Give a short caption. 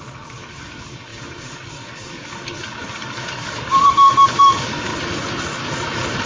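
Ridable miniature railway locomotive running as it approaches, its engine getting steadily louder.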